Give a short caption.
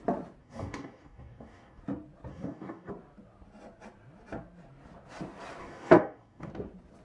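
Thin wooden back panel being worked into the walnut cabinet case: wood rubbing and scraping with scattered knocks.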